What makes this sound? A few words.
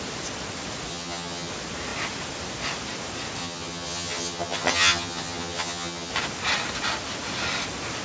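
cord handling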